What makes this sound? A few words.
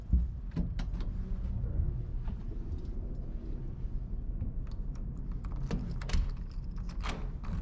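door lock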